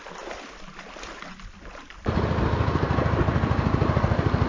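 After a quiet start, a small 8-horsepower single-cylinder petrol longtail boat motor comes in abruptly a little over two seconds in, running steadily with an even, rapid pulse as it drives the catamaran under way.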